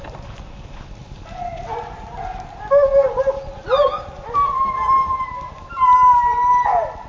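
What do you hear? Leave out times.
Hunting hounds baying.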